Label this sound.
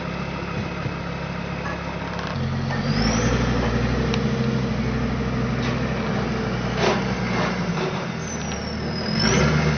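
snowplough truck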